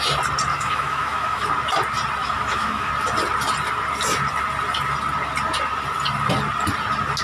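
Eating sounds: scattered small clicks and wet smacks of chewing and of hands tearing fried chicken and picking up rice, with one sharper click about one and a half seconds in. A faint steady high-pitched hum runs underneath.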